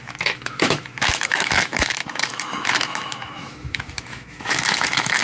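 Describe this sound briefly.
Foil blind bag being torn open and crinkled by hand.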